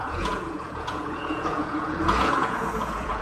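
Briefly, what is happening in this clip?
Two forklift engines running steadily while they work.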